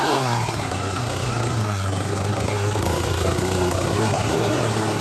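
A small motor running steadily, its pitch wavering slowly up and down over a hiss.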